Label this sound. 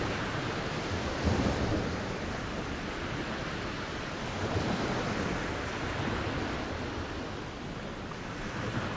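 sea waves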